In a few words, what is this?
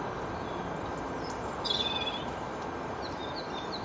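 songbird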